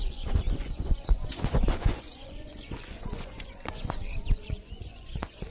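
Birds chirping, with a run of sharp knocks and clicks about half a second in and another single knock near the end, over a low rumble of wind or handling on the microphone.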